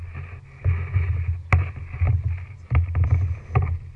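Kayak moving through the water: low rumbling surges of water against the plastic hull, with several sharp knocks of paddles against the boat, the loudest about one and a half seconds in.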